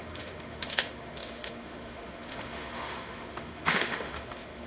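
Thin clear plastic bag crinkling in short crackly bursts as a hand grabs into it and handles it, a few light rustles about a second in and a louder crinkle just before four seconds in.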